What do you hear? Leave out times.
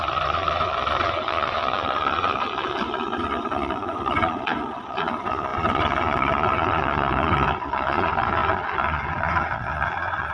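Swaraj 735 tractor's 39 hp three-cylinder diesel engine running under load as it pulls a tine cultivator through the soil.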